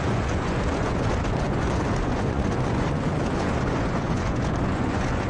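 Steady wind rush on the microphone of a moving motorcycle, mixed with its engine and road noise.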